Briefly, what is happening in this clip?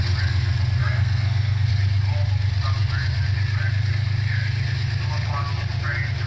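An Amtrak diesel locomotive pulls out of the station past the platform.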